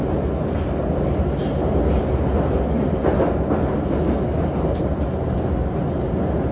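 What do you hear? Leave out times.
Moskva-2020 metro train running at speed through a tunnel: a steady rumble of wheels on rail, with a few light clicks.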